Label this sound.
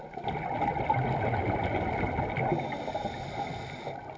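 scuba bubbles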